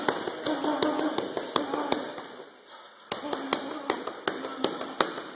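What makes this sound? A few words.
speech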